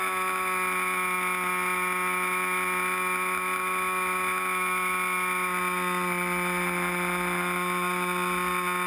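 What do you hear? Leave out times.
Remote-control float plane's motor and propeller running in flight, picked up by a camera on the plane: a loud, steady whine of several tones whose pitch dips slightly now and then as the throttle eases and returns.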